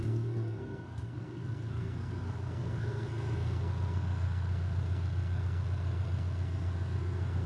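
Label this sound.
car engine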